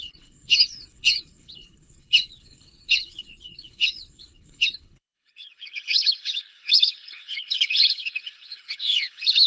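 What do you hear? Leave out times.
Fulvous whistling ducks giving high, squeaky whistled calls.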